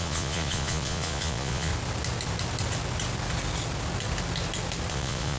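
Light, irregular clicks and ticks of a plastic model car interior tub being handled and shaken to spread carpet powder over wet flat paint, over a steady low hum.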